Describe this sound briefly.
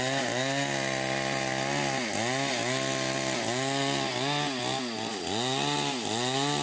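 Stihl two-stroke chainsaw cutting into a tree trunk.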